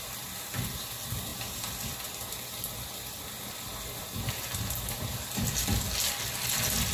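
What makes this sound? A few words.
frying food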